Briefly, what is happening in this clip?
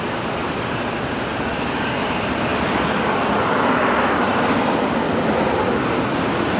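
Gulfstream business jet's engines during the landing rollout.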